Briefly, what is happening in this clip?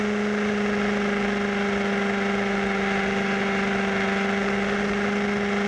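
Radio-controlled buggy's motor and drivetrain whining as it runs along a road.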